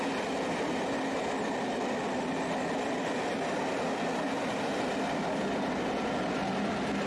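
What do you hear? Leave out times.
Class 47 diesel-hauled passenger train passing close by on the main line: a steady rumble and clatter of coach wheels over the rails.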